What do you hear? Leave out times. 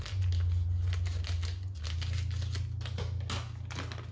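Plastic packets of glacé cherries crinkling as they are shaken out, with many quick sharp clicks of cherries and packet against a stainless steel saucepan of dried fruit.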